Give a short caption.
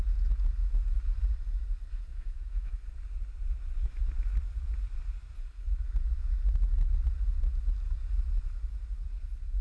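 Wind buffeting an action camera's microphone while sliding downhill on snow: a loud low rumble that rises and falls with the gusts, over a faint hiss of sliding on the snow.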